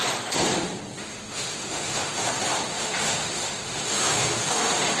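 Plastic food bags rustling and packets and containers being handled in an open chest freezer, with a couple of sharp knocks, about half a second in and again near the end.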